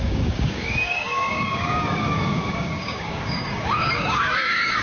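Gerstlauer junior roller coaster train rumbling along its steel track as it passes. Long high-pitched sliding tones sound over the rumble, with a louder flurry of them near the end.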